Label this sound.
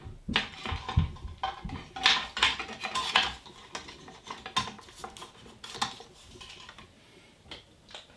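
metal cover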